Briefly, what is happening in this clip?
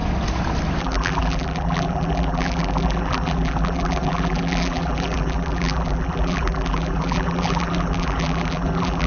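Low, steady drone of ship engines from a large container ship under way, with water washing along its hull.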